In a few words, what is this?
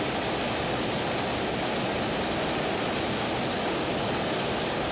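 balloon burner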